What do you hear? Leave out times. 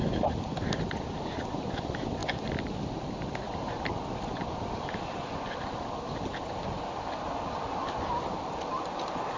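Steady rushing background noise, with scattered small clicks and knocks as the nest camera is handled and re-aimed by hand.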